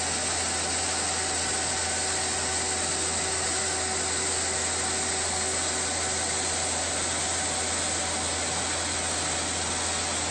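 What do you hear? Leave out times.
Engine of a Vermeer 16-ton horizontal directional drilling rig running steadily: a deep, constant hum.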